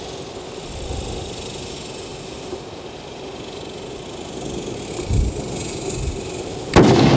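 A single loud shot from a 6.5 Creedmoor Howa 1500 bolt-action rifle near the end, a sharp crack with a brief ringing after it.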